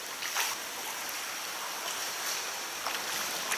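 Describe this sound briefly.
Seawater lapping and splashing inside a sea cave, with irregular splashes from a sea kayak's paddle strokes.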